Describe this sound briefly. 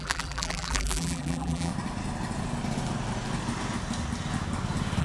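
A motor vehicle passing.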